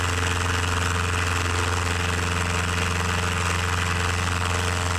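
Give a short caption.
The engine of an RLU-1 Breezy homebuilt pusher airplane running steadily in flight, a constant low drone with no change in pitch, mixed with propeller and wind noise over the open airframe.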